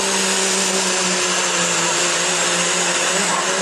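Super modified 4x4 diesel pulling truck's engine at full power under load as it drags the pulling sled, a loud steady howl with a thin high whine above it. The pitch sags slightly, and the steady note breaks up about three and a half seconds in.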